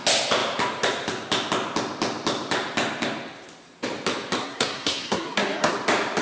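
Shoemaker's hammer beating a rubber Vibram Ripple sole down onto a boot held on a shoe last, in quick even blows about four a second. The hammering breaks off for about a second midway, then starts again.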